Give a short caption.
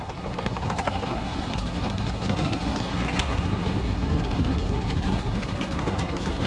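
Car wash running.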